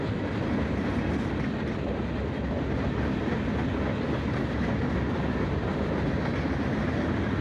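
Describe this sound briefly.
Freight train cars rolling past at close range: a loud, steady noise of steel wheels on rail and rattling cars.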